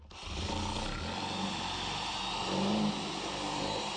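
Cordless drill running steadily as its bit bores into the plastic of an inline skate's cuff, enlarging the hole so a cuff insert will fit. It spins up just after the start.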